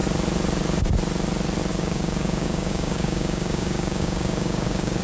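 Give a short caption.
Steady low hum with a fine buzz.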